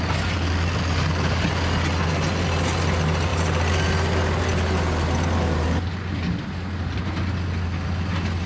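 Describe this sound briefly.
Takeuchi compact track loader's diesel engine running steadily at working throttle while it grades dirt with its bucket.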